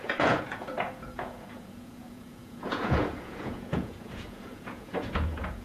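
Knocks and bumps of a person moving about and handling things in a small room: one sharp, loud knock about half a second in, then scattered lighter knocks and a brief rustle.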